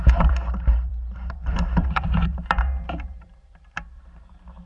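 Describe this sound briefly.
Mountain bike riding down a gravel dirt singletrack, heard through a bike- or body-mounted action camera: wind buffets the microphone while the bike and camera rattle and knock over bumps and loose stones.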